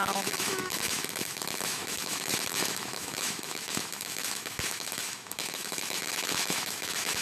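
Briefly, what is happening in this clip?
Ground firework fountains spraying sparks with dense, rapid crackling pops, with a few brief lulls as one fountain dies down and another carries on.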